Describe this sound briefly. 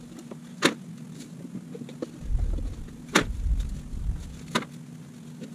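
Empty cans clanking as they are dropped one at a time into a plastic trash bag: about a dozen sharp clacks, unevenly spaced, over a low steady hum and occasional low rumbles.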